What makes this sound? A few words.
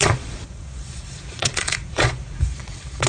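slime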